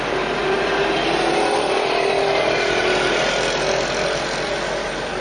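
A road vehicle passing close by, heard from inside a stationary car: its engine and tyre sound swell to a peak about halfway through, then fade away, over the car's steady cabin hum.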